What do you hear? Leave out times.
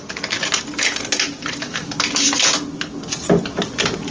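Metallised anti-static foil bag crinkling and crackling as it is ripped open by hand, a dense irregular run of sharp crackles.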